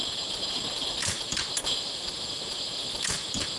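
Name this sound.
micro TIG welder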